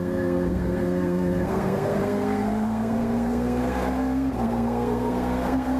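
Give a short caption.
Renault Clio FA7 rally car engine heard from inside the cockpit, working hard: the revs climb and fall back in steps with each gear change.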